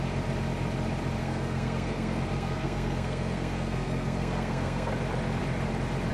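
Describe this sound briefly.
Diesel freight locomotive's engine running with a steady low drone.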